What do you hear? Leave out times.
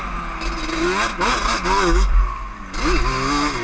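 Yamaha Banshee quad's two-stroke twin engine revving up and down while being ridden through sand, running steadier for a stretch mid-way.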